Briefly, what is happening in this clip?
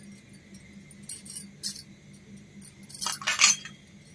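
Miniature metal toy pots and bowls clinking lightly as they are set down and handled on a table.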